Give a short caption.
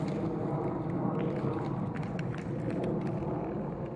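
A loud, steady drone with a fixed pitch.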